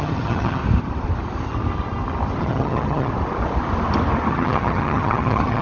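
Street traffic noise with wind buffeting the microphone in uneven gusts. A small hatchback car drives past near the start.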